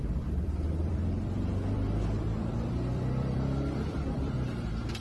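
Turbocharged four-cylinder engine of a Mk1 Ford Fiesta, heard from inside the cabin, pulling hard as the car accelerates, rising in pitch and then easing off near the end. A short sharp sound comes about five seconds in.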